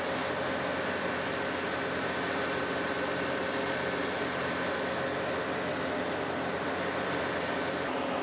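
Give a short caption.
Diesel power packs of a self-propelled modular transporter (SPMT) running steadily, carrying a 180-tonne load, with a hum and a faint high whine.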